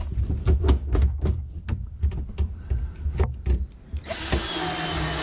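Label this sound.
cordless driver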